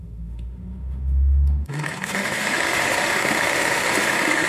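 A low rumble for the first two seconds, then an electric sewing machine stitching a seam at a steady speed, stopping just before the end.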